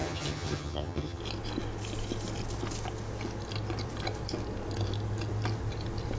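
A person chewing a mouthful of naan-bread pizza close to the microphone: small wet mouth clicks and smacks at an irregular pace, over a steady low hum.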